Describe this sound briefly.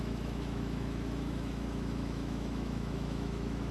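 Cub Cadet lawn tractor engine running steadily under load as its front blade pushes horse manure.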